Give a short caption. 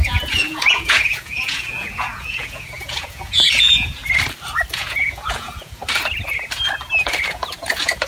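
Domestic fowl calling: a busy mix of clucks and high-pitched peeps in many short, overlapping calls, with small clicks and scuffs among them.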